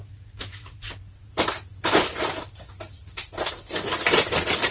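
Rustling and crinkling as clothes and packed items are handled and pressed into a cardboard shipping box. The rustles come in irregular bursts that grow busier after about a second and a half.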